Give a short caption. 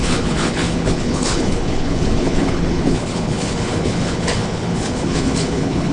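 A bakery machine runs with a loud, steady rattling hum.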